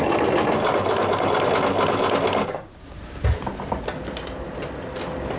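Home sewing machine stitching through seatbelt webbing with a rapid, even needle rhythm. The stitching stops about two and a half seconds in and a single knock follows about a second later. Fainter ticking from the machine continues near the end.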